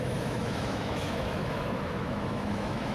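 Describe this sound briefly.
PCC streetcar running past on its rails.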